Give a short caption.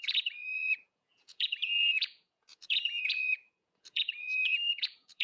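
A prenjak, a small Indonesian warbler, singing loud, rapid bursts of repeated shrill chirps.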